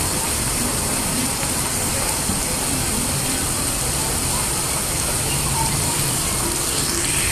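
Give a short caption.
Minced meat cooking in a frying pan, a steady soft sizzling hiss.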